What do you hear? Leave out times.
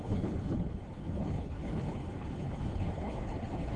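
A vehicle travelling along town streets: a steady rumble of wind and road noise.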